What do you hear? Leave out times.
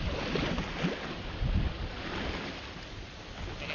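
Sheep bleating.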